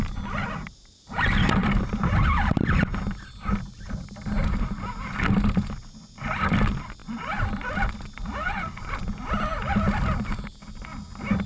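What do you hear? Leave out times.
Electric RC rock crawler's motor and drivetrain whining in stop-start bursts as it climbs over rocks, heard close up from the on-board camera, with tyres and chassis scraping and knocking on the rock.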